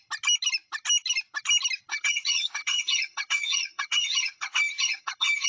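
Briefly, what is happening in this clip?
Grey francolin (teetar) calling loudly.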